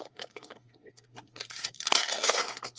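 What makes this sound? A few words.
foil wrapper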